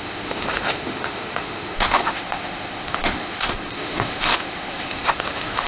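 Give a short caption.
Plastic wrapping on a DVD box set being torn and crinkled as it is opened.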